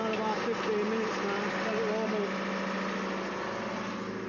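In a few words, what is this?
air compressor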